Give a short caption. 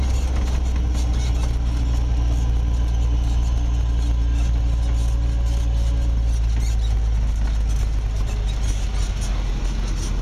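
Diesel engines of harvest machinery running steadily.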